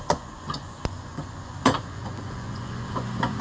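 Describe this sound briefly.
Sharp plastic clicks and snaps as the side marker light is pushed out of the fender from behind the liner.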